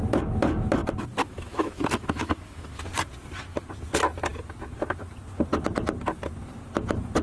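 Hammer blows on a long metal bar held against the metal lock ring of a 2017 Nissan Sentra's fuel pump, driving the ring counterclockwise to loosen it. Sharp strikes come about three half a second in uneven runs.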